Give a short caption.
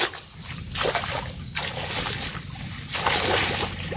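Water sloshing and splashing in several surges as a person wades into shallow muddy water and works a bucket in it.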